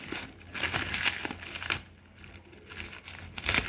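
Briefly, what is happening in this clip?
Bubble-wrap packaging crinkling and rustling as a parcel is unwrapped by hand, with irregular crackles and the handling of a cardboard box.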